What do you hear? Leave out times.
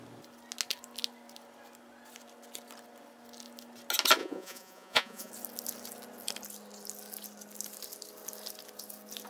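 Scissors snipping through the mesh netting wrapped around a rubber squishy stress ball: a scattering of faint, separate snips and clicks.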